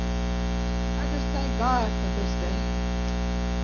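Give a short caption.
Steady electrical mains hum, with faint, distant voices coming and going over it.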